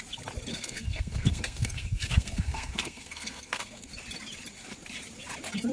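Plastering trowel scraping and tapping on wet cement render, an irregular run of short scrapes and clicks, with dull low bumps through the first half.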